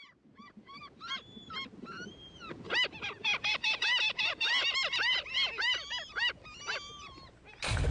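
A flock of seabirds calling: short, arching cries that start sparse, crowd together and grow louder in the middle, then thin out. Near the end a sudden loud plunge into water gives way to a steady rush of water noise.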